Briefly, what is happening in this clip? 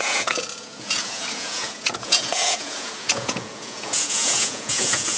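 Automated metal-forming machinery making car air-conditioning condenser parts: presses and strip-feed rollers running with a rapid, irregular series of clicks and knocks.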